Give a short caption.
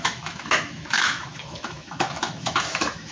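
Rottweiler chewing and crunching mutton bones.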